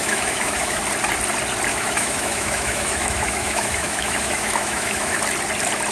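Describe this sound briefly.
Steady rain falling on a wet asphalt-shingle roof and its gutter: a constant rushing hiss with a dense, irregular patter of drops.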